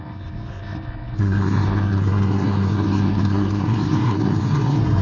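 Bergepanzer 2 armoured recovery vehicle's V10 diesel engine running steadily as the tracked vehicle drives through mud. About one and a half seconds in it becomes suddenly much louder.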